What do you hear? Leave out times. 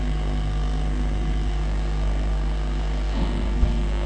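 Steady electrical mains hum, a low buzz with a stack of evenly spaced overtones that stays unchanged throughout.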